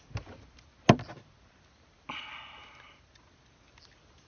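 Handling noises from a 20 gauge shotgun and its box of slugs: a soft click, then a sharp loud click about a second in, and a brief scraping rustle a little past two seconds.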